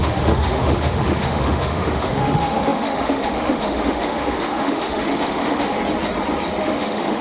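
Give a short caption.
Rolam GS1100 folder gluer running: steady machine clatter from its belts and rollers carrying cartons through.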